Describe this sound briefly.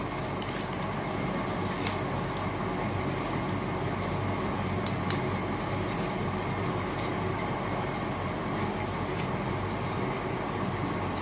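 Red onion being peeled by hand over a steel plate: a scattering of short, crisp crackles and scrapes as the dry skin tears off, over a steady background hiss.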